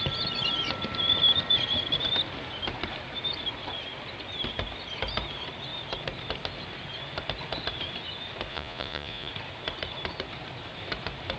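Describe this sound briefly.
LEGO train passing on plastic track: a high, wavering whine builds in loudness.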